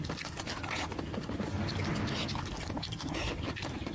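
Close-up eating sounds: chewing and many quick wet mouth clicks, with crunching bites of raw cucumber and fingers mixing rice and curry gravy on steel plates.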